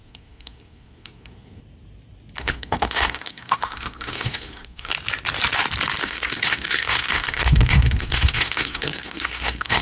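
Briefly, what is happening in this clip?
Thin plastic candy wrappers crinkling and tearing as they are pulled open by hand.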